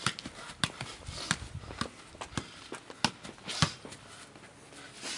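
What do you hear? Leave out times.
A soccer ball being juggled and kicked with bare feet.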